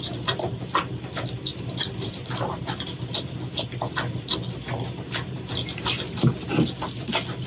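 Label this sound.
chewing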